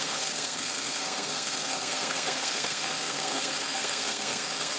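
MIG welding arc running one continuous bead on steel, a steady dense crackle that stays even throughout.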